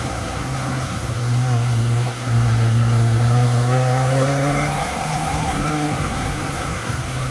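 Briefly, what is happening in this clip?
Kawasaki Ninja ZX-25R's 250 cc inline-four engine heard from the rider's seat at low road speed, its pitch rising and falling with the throttle several times.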